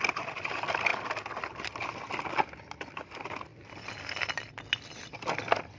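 Broken fired-clay brick pieces clinking and knocking against each other and against a plastic toy dump truck's bed as they are handled and stacked: a string of irregular sharp clinks and scrapes.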